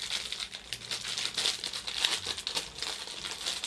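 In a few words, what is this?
packaging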